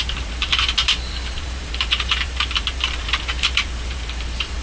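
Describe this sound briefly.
Typing on a computer keyboard: irregular bursts of keystroke clicks with short pauses between words.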